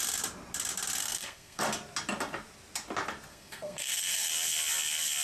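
Bicycle rear hub freehub ratchet buzzing: two short spins, a few clicks and knocks of the cassette being handled, then a longer steady buzz from about three and a half seconds in as the fat bike's rear wheel coasts in the frame.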